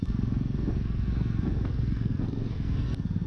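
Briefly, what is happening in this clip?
Motorcycle engine running while riding a dirt trail, heard from the bike itself, with a strong low rumble. The sound changes abruptly several times where the footage is cut between stretches of trail.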